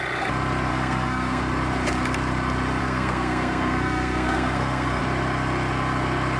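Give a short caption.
Small gas engine on a hydraulic log splitter running steadily as the ram cycles, with a few sharp cracks as logs split.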